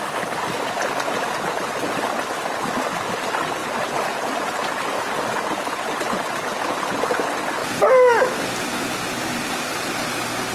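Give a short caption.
Steady rush of water from a small waterfall spilling into a spring-fed mountain pool.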